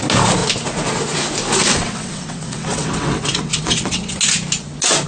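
Correios cardboard shipping box being torn open by hand along its opening edge and the lid folded back. Irregular scraping, tearing and creaking of cardboard, with a few sharper rips.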